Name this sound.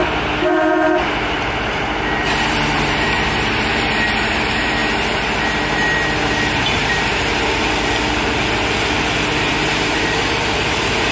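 track machine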